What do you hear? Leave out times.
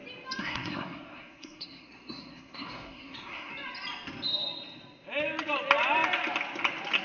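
A basketball being dribbled on a hardwood gym floor.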